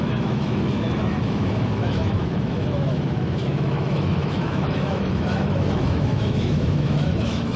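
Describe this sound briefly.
Six-cylinder diesel engine of a Tatsa Puma D12F city bus running under way, its note rising and dropping several times as it pulls and changes gear.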